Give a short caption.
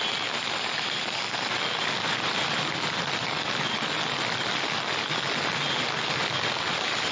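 Steady rain falling, with scattered sharper drops.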